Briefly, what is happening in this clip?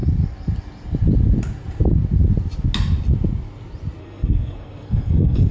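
Spoon mixing rice and sambar on a plastic plate: a run of irregular dull scrapes and knocks.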